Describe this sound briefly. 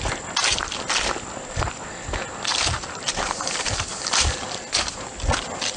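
Footsteps of a person walking at a steady pace on a dirt trail scattered with leaves, with occasional sharper rustles.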